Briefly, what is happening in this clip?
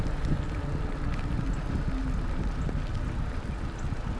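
Steady wind rushing over the camera's microphone while riding a mountain bike, a low rumble with no pauses.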